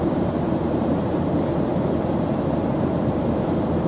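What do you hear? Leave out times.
Steady low rumble of a jet airliner's cabin in cruise flight, engine and airflow noise heard from a seat over the wing.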